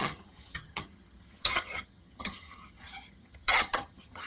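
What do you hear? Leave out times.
A spoon stirring and scraping a thick cheese-and-pepper paste in a plastic food-processor bowl, with a few short clinks against the bowl. It opens with a quick run of faint ticks.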